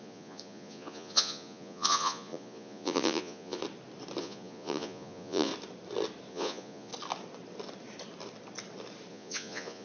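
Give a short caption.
Close-up crunching and chewing of rolled tortilla chips (Takis), in irregular bites.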